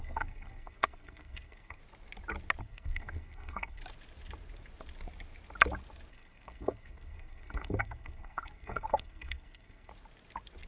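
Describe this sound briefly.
Underwater noise picked up by a camera on a wooden speargun barrel as the spearfisher swims: a low water rumble with irregular clicks and knocks, and a few louder thumps.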